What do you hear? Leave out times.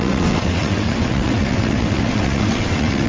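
Doosan Mynx 7500/50 vertical machining center running with its chip-trough augers turning.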